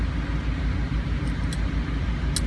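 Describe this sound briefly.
A steady low motor hum, like an idling engine, runs under a few faint, sharp clicks as a steel hand scaler scrapes tartar from a dog's teeth.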